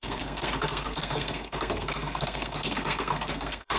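Typing on a computer keyboard: a rapid, irregular run of key clicks with a brief pause near the end.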